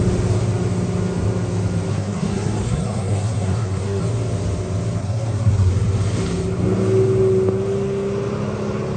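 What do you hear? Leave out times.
Outboard motor of a North River Seahawk aluminium boat running steadily at cruising speed, with water rushing and spraying off the hull in choppy water.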